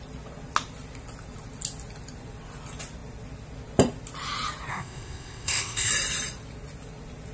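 Metal spoon clinking against a bowl while eating: a few sharp single clinks about a second apart, then a louder scraping noise lasting under a second about five and a half seconds in.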